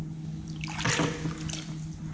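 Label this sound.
water splash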